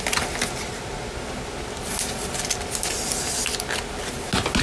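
Baseball trading cards being flipped through and handled: faint light clicks and rustles, then a quick run of sharper card snaps and clicks near the end.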